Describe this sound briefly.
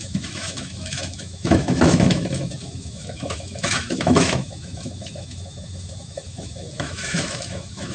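Pots and metal cooking utensils being handled and stirred, with scraping and clatter.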